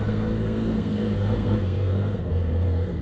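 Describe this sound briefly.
Police patrol motorcycle's engine running as the bike rides over rough grass and dirt, the revs rising and falling slightly.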